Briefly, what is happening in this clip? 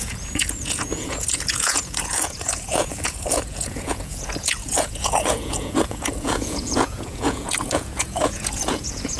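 A man chewing and crunching a meal of rice noodles in green curry with raw vegetables and chicken feet, heard close up: many sharp, irregular crunches.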